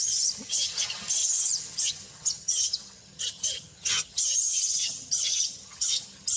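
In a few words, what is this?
monkey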